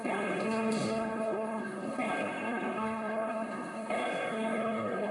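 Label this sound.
grandfather clock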